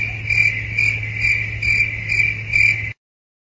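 Insect chirping, cricket-like, pulsing steadily about twice a second over a low steady hum; it cuts off abruptly near the end.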